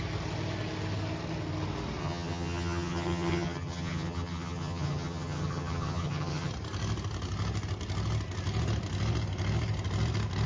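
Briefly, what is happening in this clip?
Kraken monster truck's engine running hard and revving, its low drone rising and falling as the truck drives around the dirt arena.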